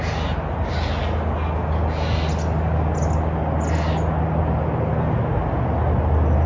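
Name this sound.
crow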